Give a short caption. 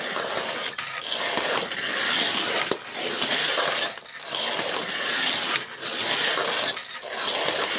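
Tri-ang Princess Elizabeth model locomotive's electric motor and worm gear whirring in stop-start spurts as it hesitates along the track.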